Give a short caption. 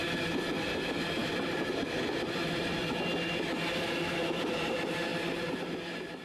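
Class 66 diesel freight train passing close by: the locomotive's engine running and a long rake of box wagons rolling over the rails, with rhythmic wheel clatter and steady tones.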